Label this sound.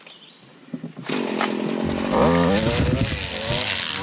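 string trimmer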